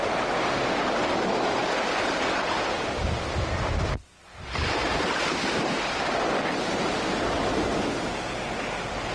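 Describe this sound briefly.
Surf washing on a beach, with wind buffeting the camcorder microphone at times.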